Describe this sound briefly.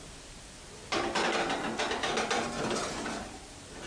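Wire oven rack rattling and clicking as a glass baking dish is set on it and pushed into the oven.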